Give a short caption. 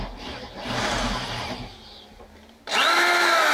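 Corded electric drill boring into a wooden chair frame's joint in several short bursts.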